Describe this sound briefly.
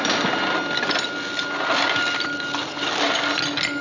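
Iron induction melting furnace running with a steady high-pitched whine.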